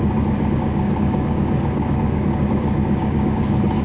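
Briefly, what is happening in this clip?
Cummins ISL9 diesel engine of a 2011 NABI 416.15 transit bus, heard from inside the bus, running at a steady pitch.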